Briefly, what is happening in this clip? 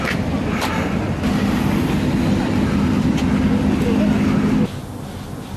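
Outdoor ambience with noise that sounds like wind and a few sharp knocks.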